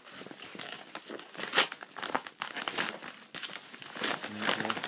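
Packaging being opened and handled by hand: irregular crinkling and rustling with some tearing, loudest in a sharp crackle about one and a half seconds in.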